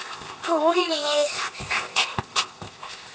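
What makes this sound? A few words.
dog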